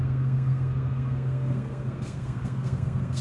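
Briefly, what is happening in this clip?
Elevator car in motion, giving a steady low hum.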